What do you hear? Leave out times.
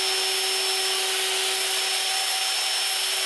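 Wood router on a lathe bat-duplicator cutting a spinning wooden bat, a loud steady high whine with a rushing cut.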